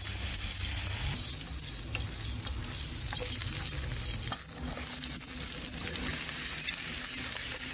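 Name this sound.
sizzling meat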